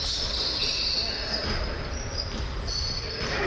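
Basketball game on an indoor court: players' sneakers squeaking on the floor in short high squeals, and the ball bouncing.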